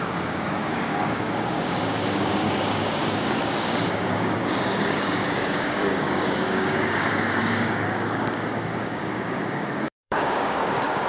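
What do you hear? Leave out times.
Running noise of a moving tram heard from inside: a steady rumble with a low motor hum.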